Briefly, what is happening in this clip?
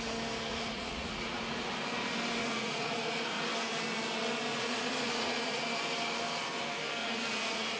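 Two-stroke racing kart engines running at high revs on track, a steady buzzing note that rises and falls slightly as the karts accelerate and lift through corners.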